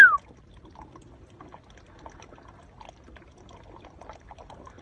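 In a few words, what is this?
whistled call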